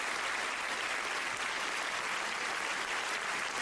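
A large audience applauding steadily: dense, even clapping.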